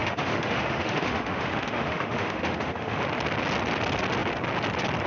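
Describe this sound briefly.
Steady rush of wind over the microphone at the open door of a passenger train running at speed, mixed with the train's running noise.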